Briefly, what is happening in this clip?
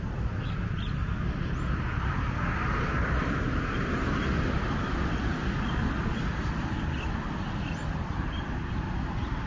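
Steady rumble of road traffic.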